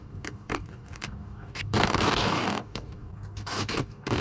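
Duct tape being pulled off the roll in two long rips, the first about two seconds in and the second near the end, with short crackles of the tape being handled before them.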